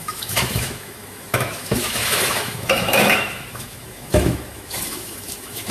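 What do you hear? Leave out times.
Tap water running into a kitchen sink while stainless steel pots, bowls and a colander are washed, with frequent clanks and knocks of metal on metal.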